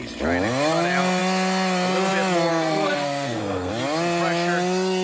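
Stihl chainsaw at full throttle cutting through a large fallen tulip tree trunk; the engine revs up just under half a second in, its pitch sags and recovers about three and a half seconds in as it works in the cut, and it stops near the end.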